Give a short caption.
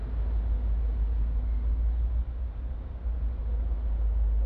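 V/Line N-class diesel-electric locomotive approaching with its passenger train, its diesel engine running with a loud, steady, deep rumble.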